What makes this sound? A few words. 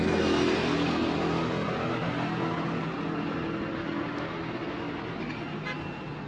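traffic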